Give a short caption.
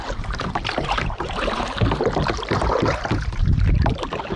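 Kayak being paddled across a lake: irregular paddle strokes splash and knock through the water.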